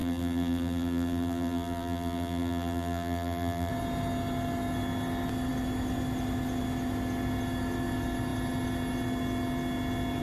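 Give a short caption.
Mi-8MTV-1 helicopter's twin turboshaft engines and rotor heard from inside the cabin: a loud, steady drone with a strong steady hum.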